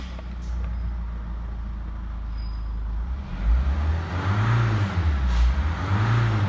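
Mitsubishi Carisma's 1.9-litre four-cylinder turbodiesel (Renault F9Q) idling steadily, heard from inside the cabin, then revved twice, each rev rising and dropping back to idle.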